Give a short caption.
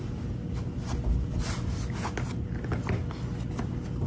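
A cat crunching dry kibble.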